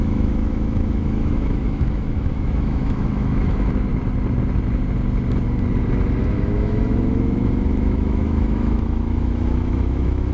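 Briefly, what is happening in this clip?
Honda Varadero XL1000's V-twin engine running on the road. The note eases down early on, holds steady.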